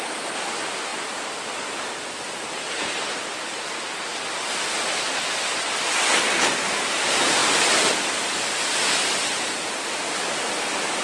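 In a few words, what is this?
ocean waves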